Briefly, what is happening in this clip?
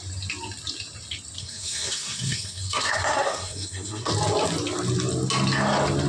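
Chicken pakoda pieces deep-frying in hot oil in a steel kadai: a steady sizzle of bubbling oil.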